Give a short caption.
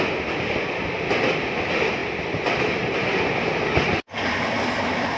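Indian Railways express train running at speed, heard from inside a coach: a steady rumble and rattle of wheels on track as it crosses a long river bridge.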